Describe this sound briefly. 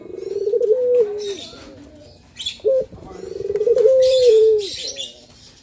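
Male ringneck dove (puter) cooing, three long rolling coos that each swell and end on a held, falling note. High chirping of other birds sounds between the coos.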